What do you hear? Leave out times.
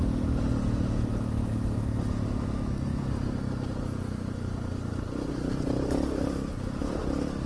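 Trail motorcycle engine running as it is ridden along a rough track, its pitch rising and falling with the throttle in several surges. Under it there is a constant low rumble of wind and road noise.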